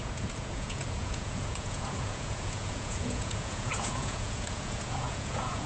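Afghan hound puppies playing in light snow: faint scattered pattering and ticks of paws over a steady low hiss, with a brief puppy vocal sound about three and a half seconds in and another fainter one near the end.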